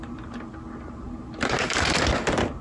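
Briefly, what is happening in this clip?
A cardboard chocolate advent calendar box handled and turned over in the hands.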